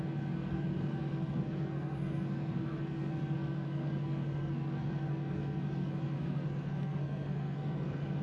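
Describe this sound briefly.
Steady cabin drone of an Airbus A319 taxiing: a low hum from the engines at taxi power, with several steady tones above it.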